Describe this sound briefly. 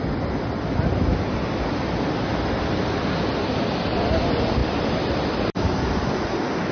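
Rough sea surf rumbling steadily, with wind buffeting the microphone.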